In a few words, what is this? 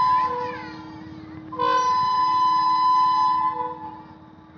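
train horn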